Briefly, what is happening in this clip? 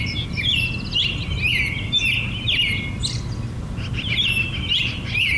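Magpie calling.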